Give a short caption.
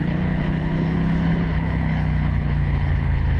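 2013 Ducati Hypermotard SP 821's L-twin engine through a Termignoni full race exhaust, ridden hard through the gears: the engine note climbs and drops at each shift several times.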